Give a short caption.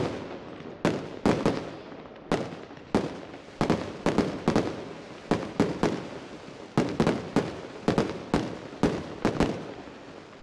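Aerial firework shells bursting in a steady, irregular barrage: sharp bangs, often two to four in quick succession, each trailing off in an echo.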